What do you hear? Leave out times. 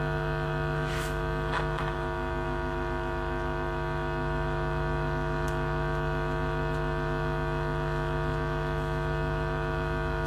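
Paradigm Atom woofer driven by an oscillator through an amplifier, giving out a steady low tone rich in overtones, with its cone pumping to keep it centred while the glue on the new foam surround sets.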